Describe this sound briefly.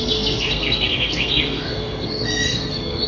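A chorus of birds calling at once: many quick runs of short, high chirps overlapping one another throughout.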